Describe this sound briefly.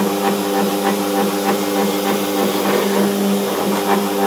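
Electric boilie-rolling machine's motor running with a steady hum.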